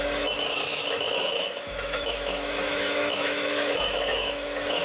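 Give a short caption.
Electric hand mixer running steadily as its beaters cream butter in a mixing bowl, with the beaters knocking and scraping against the bowl.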